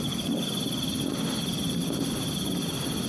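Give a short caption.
Night insects, crickets among them, chirping in a steady pulsing chorus at several pitches.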